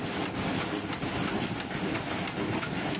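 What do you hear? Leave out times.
Sardar Engineering oil expeller (screw press) running steadily while pressing oilseed.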